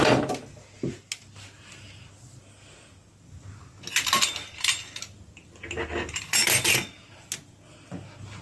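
Kitchen utensils and a baking tray clattering and scraping on a stone countertop in three short bursts, the first the loudest.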